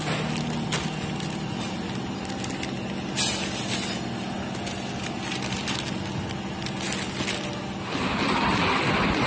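Horizontal flow wrapper packaging machine running steadily with a low motor hum, occasional clicks and rustles of plastic film as bread is wrapped. About seven and a half seconds in, a louder, even rushing machinery noise takes over.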